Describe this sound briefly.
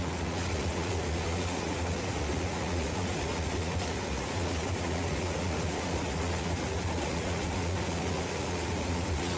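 A rocky hill stream rushing over stones.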